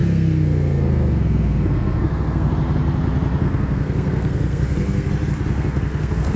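Motorcycle engine heard on board the bike, its revs dropping as it slows, then running at low revs with an even pulsing beat. A single brief click just after the start.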